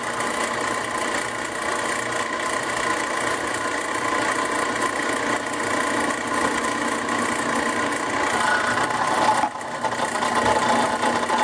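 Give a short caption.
Drill press running steadily while its bit cuts holes in quarter-inch steel plate, a constant motor and cutting whine.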